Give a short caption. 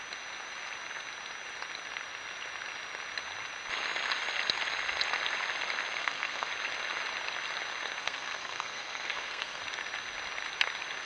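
Rain pattering steadily on the forest floor and branches: a dense hiss of tiny drop clicks picked up by a trail camera's microphone.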